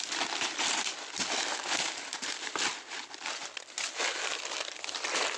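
Footsteps and brushing through dry leaf litter and bamboo undergrowth: irregular crunching and rustling of dry leaves, with a couple of sharper cracks about a second and a half and two seconds in, the first the loudest.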